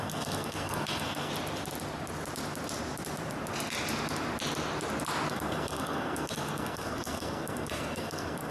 Water drops and moving objects.
Minidisc recording from 1999.
25 February, ~14:00